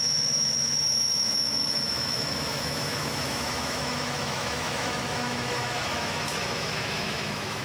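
EMD SD40T-2 diesel locomotive with its 16-cylinder two-stroke engine rumbling as it leads a freight train past, with the rolling noise of the wheels on the rails. A steady high-pitched wheel squeal runs over it and fades out near the end.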